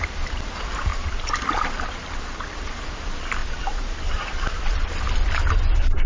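Sea water sloshing and splashing around a GoPro in its waterproof housing held at the surface, with a low rumble underneath that swells about five to six seconds in.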